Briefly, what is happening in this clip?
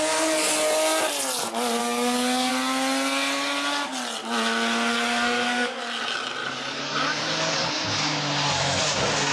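Historic rally cars driven flat out on a closed road stage, one after another. Each engine revs hard, climbing in pitch through each gear and dropping back at every upshift.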